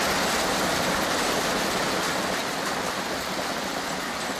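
Heavy rain pouring down on a street, a loud steady hiss that eases a little over the seconds.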